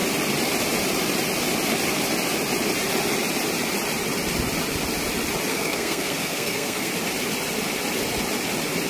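Steady rush of water gushing from a solar-powered pump's outlet pipe into a concrete basin.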